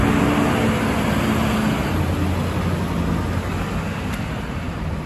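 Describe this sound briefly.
Fire department aid unit's engine running as it pulls out.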